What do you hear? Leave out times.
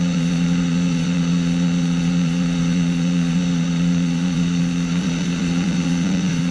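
Engine and pusher propeller of a Polaris flying inflatable boat running at steady cruise power in flight, a constant drone that holds one even pitch.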